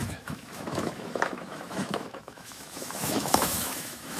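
Cardboard box being handled: scattered knocks and taps, then its cardboard flaps scraping and rustling as they are pulled open near the end, closing on a sharper knock.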